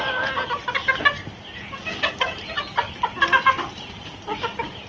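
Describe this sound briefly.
Domestic hens clucking and calling while they feed.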